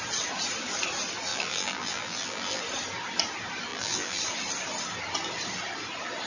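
Whisk beating an egg mixture in a stainless steel bowl, the wires scraping and clicking against the metal in a quick, even rhythm, with one sharper clink about three and a half seconds in.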